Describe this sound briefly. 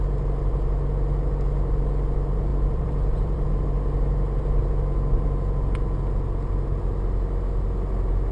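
A car driving along a tarred road, heard from inside the cabin: a steady low rumble of engine and tyre noise.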